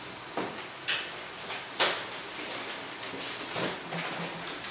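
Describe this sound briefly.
A few light, sharp knocks and clatters of things being handled on a desk, about four in all.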